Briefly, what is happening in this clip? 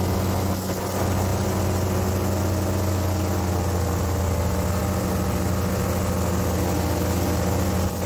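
Airboat engine and propeller running loud and steady under way.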